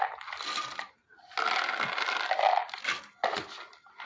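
Raw peanuts poured into a stainless-steel pan of oil, rattling against the metal in two pours, followed by a few single clicks.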